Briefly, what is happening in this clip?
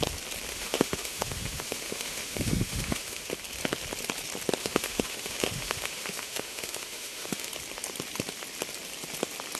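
Steady rain, dense individual raindrops striking close by over a continuous hiss.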